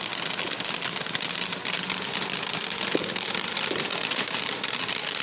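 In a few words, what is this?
firework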